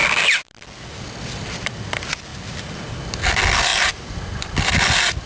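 Flat file rasping over the depth gauges (rakers) of a chainsaw chain in three short strokes, one at the start and two close together later on, lowering the small points in front of the cutters so the teeth can bite.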